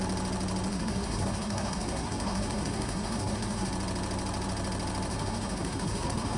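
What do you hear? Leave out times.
Washing machine humming.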